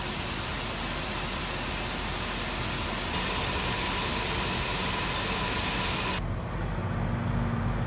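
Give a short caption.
Semi truck's diesel engine running, heard from inside the cab as the truck creeps along.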